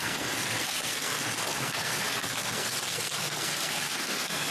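Water running steadily into a bathtub from the tap or shower, a constant rushing splash around the dog being bathed.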